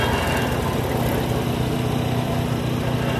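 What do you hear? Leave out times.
Timbery M100 portable bandsaw mill running with its gas engine under load as the band blade saws through a timber.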